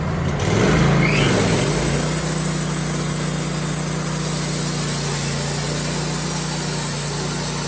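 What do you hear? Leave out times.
Wood-Mizer LT15 portable sawmill's engine running steadily, with no cut under way.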